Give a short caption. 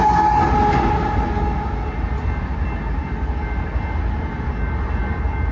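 Loaded coal train's hopper cars rolling past at close range: a steady heavy rumble with wheel clatter and knocks over the rail joints.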